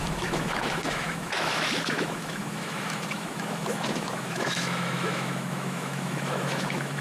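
Creek water and wind noise on the microphone, with several short splashes from a hooked salmon or steelhead thrashing at the surface, the longest about one and a half seconds in.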